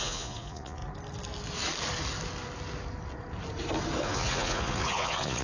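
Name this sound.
wind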